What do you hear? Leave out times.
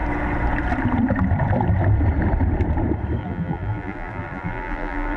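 Underwater sound inside a large aquarium tank: a steady machine hum with several constant tones over a low rumble, from the tank's pumps and filtration carried through the water.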